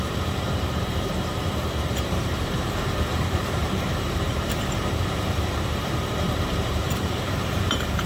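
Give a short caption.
Sunnen LBB-1699 precision honing machine running steadily while a forged aluminium piston's wrist-pin bore is stroked back and forth over its spinning mandrel, honing the bore out for pin clearance.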